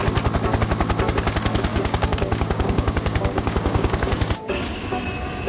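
Helicopter rotor blades chopping: a fast, even beat of about a dozen pulses a second that stops about four seconds in, when a different, noisier sound takes over.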